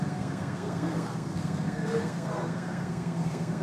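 Steady low mechanical hum of room equipment with faint murmured voices over it.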